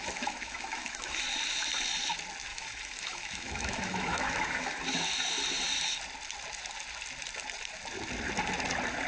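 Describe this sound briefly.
Scuba diver breathing through a regulator underwater.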